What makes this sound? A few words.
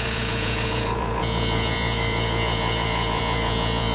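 sandpaper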